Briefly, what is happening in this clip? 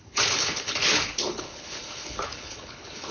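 Irregular plastic knocks, clicks and rattles as the ladder of a toy fire truck is handled and moved.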